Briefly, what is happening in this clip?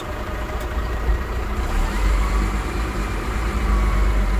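Caterpillar D6R XL bulldozer's diesel engine running under load, its pitch rising and falling as the machine is worked.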